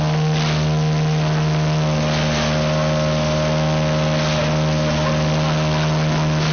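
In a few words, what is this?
rally car engine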